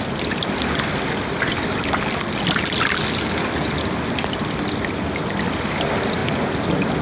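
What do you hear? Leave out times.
River water trickling and lapping over wet pebbles and shingle at the water's edge, a steady wash with fine crackling.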